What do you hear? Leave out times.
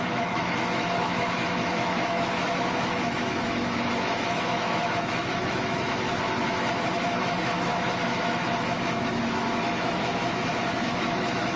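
Grass chopper driven by a 6.5 hp petrol engine running steadily under load while its blades shred elephant grass fed into the side inlet.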